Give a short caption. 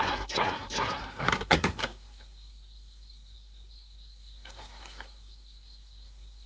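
A young man crying out in grief.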